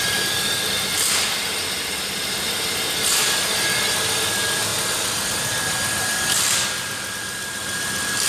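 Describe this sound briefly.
Holden Commodore 3.8-litre V6 engine idling steadily.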